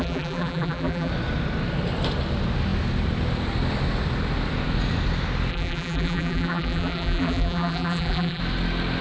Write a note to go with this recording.
Birds singing, In the parking lot, outside the airport, The sound of aircraft landing